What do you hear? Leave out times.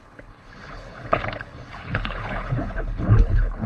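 Paddle strokes splashing and water slapping against the hull of an Epic V7 surf ski, heard close on the bow, with a deep rumbling wash.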